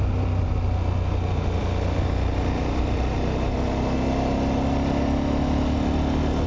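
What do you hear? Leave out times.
KTM 1290 Super Adventure S's V-twin engine heard from the rider's seat under way, its pitch climbing several times as the throttle opens and dropping back between, with a few brief breaks when the throttle is rolled off.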